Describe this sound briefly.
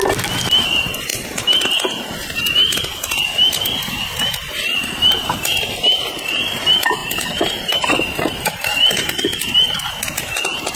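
Irregular sharp knocks and clicks, like things being handled and struck.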